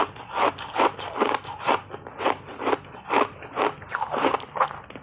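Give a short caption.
Close-miked biting and chewing of a frozen buckwheat-coated ice bar.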